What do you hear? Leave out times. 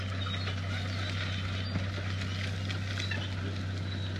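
Crawler bulldozer's diesel engine running steadily under load as it drags a heavy steel thinning bar through scrub, with scattered cracks of snapping brush and timber.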